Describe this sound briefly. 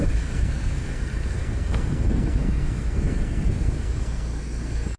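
Honda motor scooter running while being ridden, with a steady low rumble of wind and road noise on the microphone.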